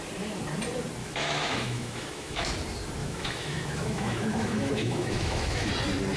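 Indistinct voices talking away from the microphone in a room, with a sharp clatter about a second in and a smaller knock about a second later.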